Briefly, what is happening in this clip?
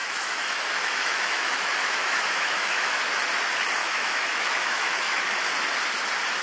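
Audience applauding.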